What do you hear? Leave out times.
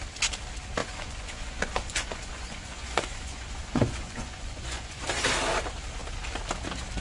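Sandalled footsteps on wet ground and scattered light taps and clicks.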